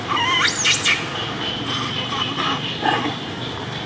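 Long-tailed macaque giving one short, high squeal under a second long, its pitch rising and swooping up and down, near the start.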